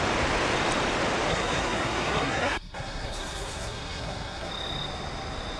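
Outdoor nature ambience: a steady broad hiss that cuts off abruptly about three seconds in, giving way to quieter background with a steady high insect trill and a brief rapid high chirping just after the change.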